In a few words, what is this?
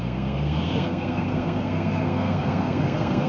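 semi truck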